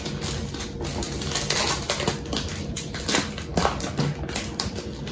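Plastic foil wrapper of a baseball card pack crinkling as it is torn open and pulled apart by hand, in a rapid, irregular crackle.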